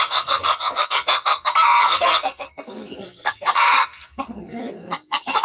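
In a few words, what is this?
chicken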